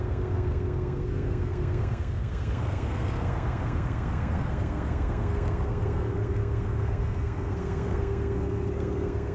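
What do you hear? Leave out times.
Motorcycle engine running at road speed under a steady rush of wind.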